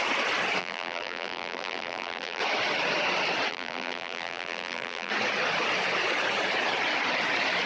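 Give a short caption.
Shallow woodland stream rushing and splashing over mossy rocks and small cascades, a steady rush that grows gradually louder as the camera nears a small waterfall.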